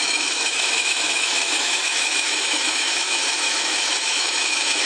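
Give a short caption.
Homemade gravity-feed metal band saw running, its blade cutting through an aluminum round bar.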